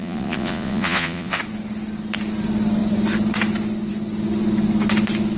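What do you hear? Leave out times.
Distant fireworks going off, about a dozen sharp pops and bangs at irregular intervals, over a steady low hum.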